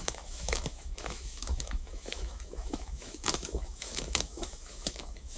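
Close, irregular rustling and crackling, with sharp cracks scattered throughout and no steady rhythm.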